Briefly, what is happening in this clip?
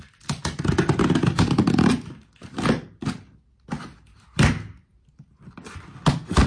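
Cardboard shipping box being opened with a kitchen knife: the blade scraping and slicing through packing tape, and the box knocking and thudding as it is handled.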